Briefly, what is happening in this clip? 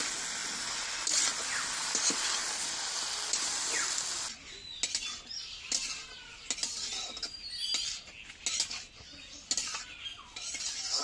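Malabar spinach and vegetables sizzling in a kadai while a spatula stirs them, with sharp clinks and scrapes of the spatula against the pan.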